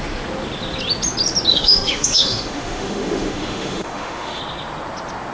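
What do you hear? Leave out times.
Small songbirds.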